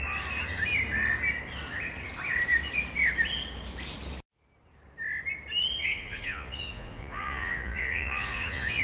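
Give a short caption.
Small birds chirping over a low steady rumble.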